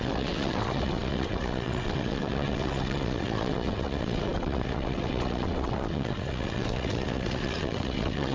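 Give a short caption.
Enduro motorcycle engine running continuously under way, a steady loud engine noise with no breaks.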